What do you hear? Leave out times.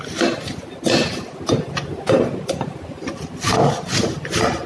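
Wooden spatula stirring and tossing shredded red cabbage in a glass bowl.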